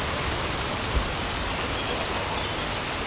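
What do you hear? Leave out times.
Steady rain falling, an even hiss throughout.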